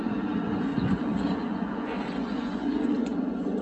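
Steady hum of a 2015 Subaru Outback heard inside its cabin.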